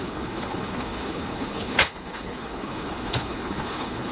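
Steady low mechanical rumble, with a sharp click about two seconds in and a lighter knock a little over a second later.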